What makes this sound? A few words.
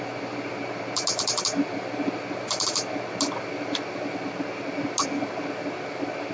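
computer mouse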